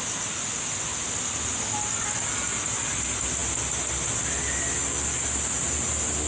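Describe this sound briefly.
Steady, high-pitched insect chorus of crickets or cicadas.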